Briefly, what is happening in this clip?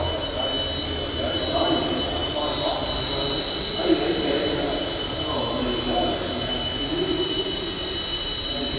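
Eachine E129 micro RC helicopter flying, its rotors and motors giving a steady high whine.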